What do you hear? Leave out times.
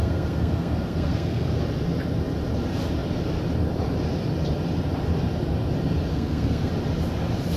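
A 1995 KONE inclined traction elevator car travelling, heard from inside the car as a steady low rumble, with a few light clicks.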